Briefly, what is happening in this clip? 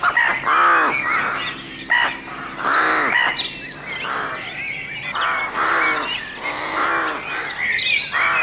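A rook colony calling.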